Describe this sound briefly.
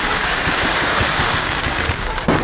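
Fireworks going off in a rapid barrage.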